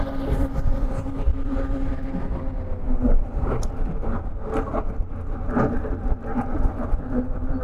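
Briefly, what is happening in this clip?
Electric hub motor of an Eahora Juliet e-bike whining while riding, its pitch following road speed.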